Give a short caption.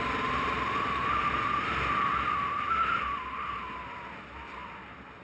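Motorcycle engine on a dirt road, running quietly at low throttle and rising in pitch as it accelerates in three louder stretches.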